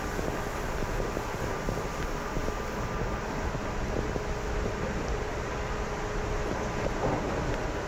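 JR Kyushu 811 series electric train running at speed, heard from inside the car: a steady rumble of wheels on rail with a faint steady whine from its outer-fan traction motors and a few light clicks.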